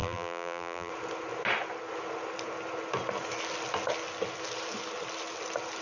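Wooden spatula stirring diced fish balls, mushrooms and carrot in a stainless steel pot, knocking and scraping against the pot a few times, the loudest knock about one and a half seconds in. Underneath, a light steady sizzle of the ingredients frying in sesame oil.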